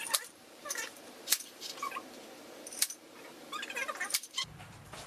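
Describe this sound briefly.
Staple gun firing staples through wire mesh netting into a wooden gate frame.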